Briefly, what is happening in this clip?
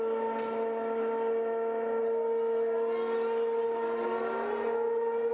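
Formula One car engine holding a steady, high-pitched note.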